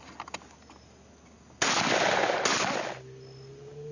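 Two shotgun shots less than a second apart, each followed by a long echoing tail: a double fired at a pair of thrown clay targets.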